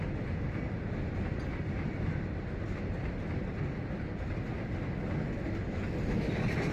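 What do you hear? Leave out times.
Covered goods wagons of a long freight train rolling past close by, a steady rumble with the clickety-clack of wheels over rail joints.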